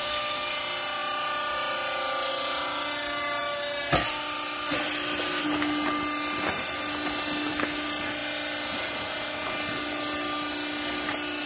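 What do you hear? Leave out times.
Hydraulic power unit of a vertical clothing baler running with a steady hum, pitched and even.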